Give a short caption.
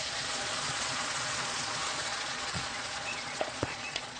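Garlic sizzling in hot oil in a nonstick frying pan, stirred and scraped with a wooden spoon.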